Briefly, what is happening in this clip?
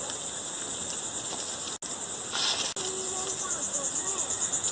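Insects chirring outdoors: a steady, high-pitched trill pulsing rapidly, like crickets.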